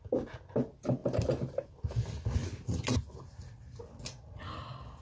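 Cardboard speaker packaging being handled and opened by hand: a run of light scrapes and taps, with one sharp click about three seconds in and a soft sliding scrape near the end.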